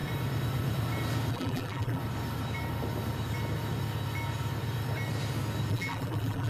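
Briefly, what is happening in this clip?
Union Pacific diesel locomotives working hard at crawling speed to lift a heavy loaded coal train up a steep grade, with barely enough power to make the hill: a steady deep engine drone.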